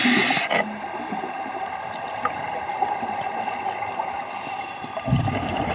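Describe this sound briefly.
Scuba diver breathing through a regulator underwater.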